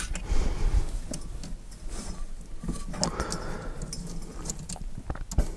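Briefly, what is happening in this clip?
Irregular light clicks and metallic clinks of an Allen key, small screws and printer parts being handled while the hotend mount plate of a 3D printer is taken apart.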